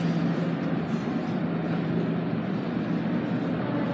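Steady low rumble with a constant hum, the background noise of an underground subway station.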